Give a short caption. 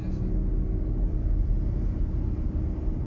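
Steady road noise of a car cruising at motorway speed, a continuous low rumble of tyres and engine heard from inside the cabin.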